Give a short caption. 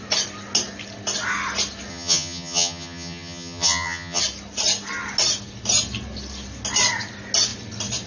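Metal spatula scraping and clinking against a metal kadai.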